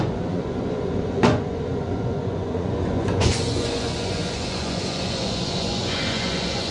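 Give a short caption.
Long Island Rail Road M7 railcar toilet flushing.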